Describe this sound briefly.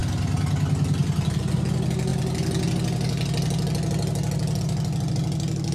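Harley-Davidson motorcycle's V-twin engine running as the bike rides past.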